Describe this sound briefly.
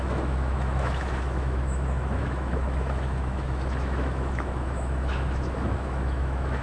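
Steady deep hum of large machinery, holding several fixed low tones, with scattered faint clicks over it.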